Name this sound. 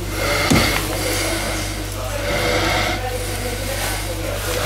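breathing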